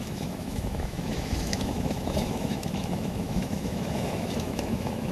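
Small campfire of sticks burning, with a few faint crackles and clicks as sticks are pushed into the flames, over a steady low rush.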